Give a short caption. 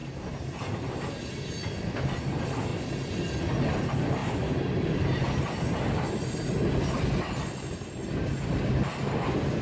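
Tank cars of a freight train rolling past on the rails: a steady rumble and clatter of steel wheels on the track.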